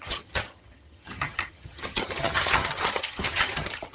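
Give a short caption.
Plastic zip-top bag being handled and crinkled.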